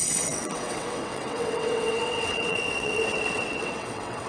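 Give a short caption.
Union Pacific intermodal freight train rolling past, its cars giving a steady rumble. The wheels squeal high-pitched in two long spells.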